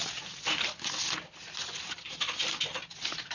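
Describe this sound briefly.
Loose sheets of drawing paper rustling and crinkling as they are handled and leafed through by hand, in short, irregular rustles.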